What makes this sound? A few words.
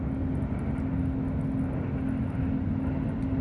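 engine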